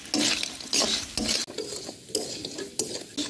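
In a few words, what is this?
wok stirring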